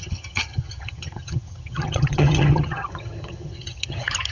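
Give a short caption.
Water sounds close to a waterproof action camera.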